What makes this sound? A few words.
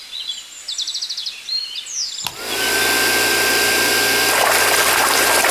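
water pump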